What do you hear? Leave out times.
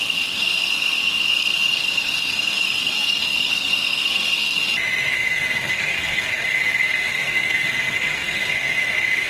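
A-10 Thunderbolt II jets' TF34 turbofan engines running on the ground, giving a steady high-pitched whine over a jet rush.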